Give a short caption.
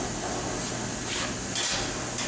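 Oxy-acetylene cutting torch hissing steadily as it cuts thin steel plate.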